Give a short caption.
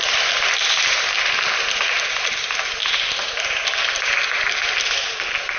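Spectators applauding.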